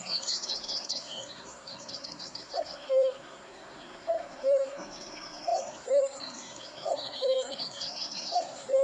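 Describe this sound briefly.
Birdsong chorus: several small birds singing high trills and quick chirps.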